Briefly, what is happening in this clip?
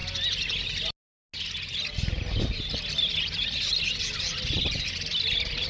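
A flock of budgerigars chattering and warbling nonstop, many high chirps and squawks overlapping into one steady din.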